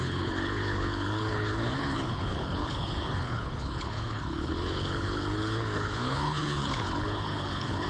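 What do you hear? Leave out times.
Yamaha TTR-125's air-cooled single-cylinder four-stroke engine running under load as the dirt bike is ridden, the revs climbing and falling through the throttle and gear changes.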